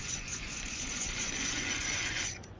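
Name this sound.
fishing reel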